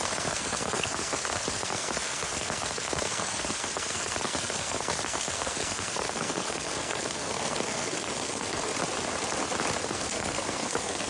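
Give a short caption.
Heavy rain pouring steadily, a dense, even patter of drops with no let-up.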